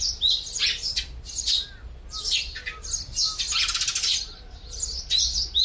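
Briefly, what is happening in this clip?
Small wild birds chirping and calling, with many short high notes overlapping and several runs of quick, evenly repeated notes.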